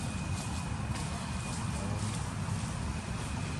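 Outdoor background rumble, with wind buffeting the microphone, and a faint steady high-pitched tone above it.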